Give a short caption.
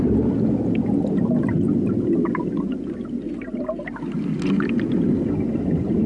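Flowing river water heard underwater: a low, churning rumble and gurgle that swells and ebbs.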